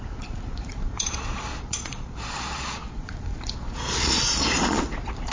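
Saucy noodles being slurped and chewed, with a long slurp about halfway through and a shorter one near the end. A couple of short clicks come early on.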